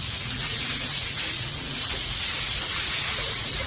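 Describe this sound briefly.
Steady high hiss of outdoor farmyard background, with a few faint, brief bird calls and light movement in a pig pen.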